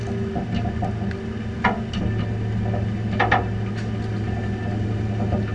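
Tow truck engine idling steadily, with a sharp clank about one and a half seconds in and two more close together about three seconds in.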